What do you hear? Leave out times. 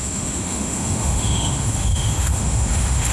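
Outdoor garden ambience: a steady high-pitched insect drone with a few short bird chirps, over a low rumble.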